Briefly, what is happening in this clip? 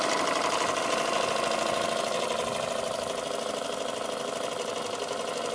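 Stuart ISIS model steam engine running steadily on test, with a fast, even beat and a hiss of steam.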